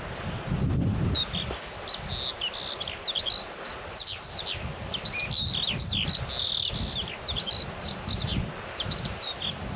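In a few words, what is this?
bird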